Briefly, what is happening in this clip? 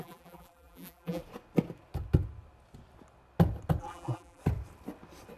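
Scattered knocks and taps from a foam building panel being set into a sealant-filled groove and pressed against the bench supports.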